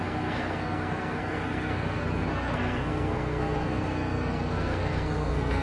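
A motor vehicle engine running steadily, a low hum that grows slightly louder toward the end.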